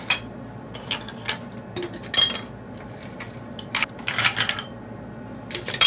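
Ice cubes dropped into a glass jug, clinking against the glass in a series of separate sharp clinks, the loudest about a second before the end.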